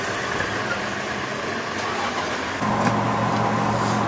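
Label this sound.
engine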